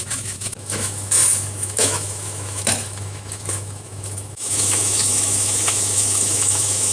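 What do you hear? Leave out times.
Breaded croquettes deep-frying in a pot of hot oil.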